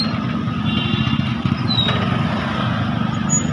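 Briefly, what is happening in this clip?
Motor scooter riding in dense city traffic: engines idle and run at low speed around it.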